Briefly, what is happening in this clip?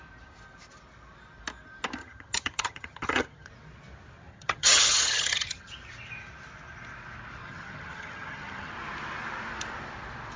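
Ratchet wrench on a socket extension turning a thermostat housing bolt on a Kia Sportage engine: scattered single clicks and four short, loud bursts of ratcheting.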